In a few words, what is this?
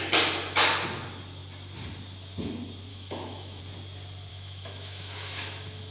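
knock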